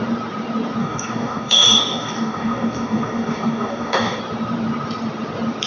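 Metal spoon clinking against a dish while eating: one sharp, ringing clink a little under two seconds in, and lighter clinks near four and six seconds, over a steady faint hum.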